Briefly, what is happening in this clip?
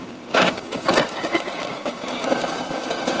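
Computerised sewing machine stitching a folded hem: a few short stop-start spurts.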